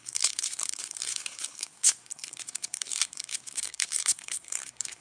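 Foil wrapper of a Pokémon Vivid Voltage booster pack crinkling and crackling in the hands as it is worked open, in a dense run of irregular crackles.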